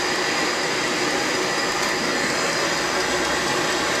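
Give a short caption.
A steady machine hiss with a faint hum, unchanging throughout.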